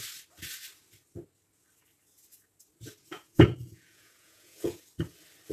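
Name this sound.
rolling pin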